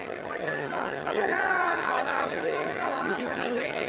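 Several men's voices talking and calling out across the ground, overlapping as chatter.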